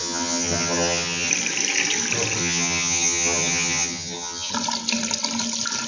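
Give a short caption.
A bathroom washbasin tap runs a steady stream of water that splashes into the basin drain. The tap is fed by gravity from a rooftop water tank with no booster pump.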